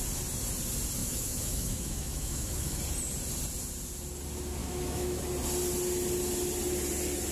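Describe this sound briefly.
Busy city road traffic: a steady low rumble of passing vehicles.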